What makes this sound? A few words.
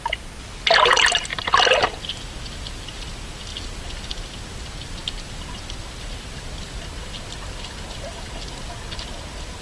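water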